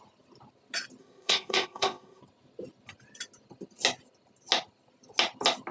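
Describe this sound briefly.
Small kitchen knife chopping carrot and a pale-green vegetable into chunks on a thick wooden chopping block.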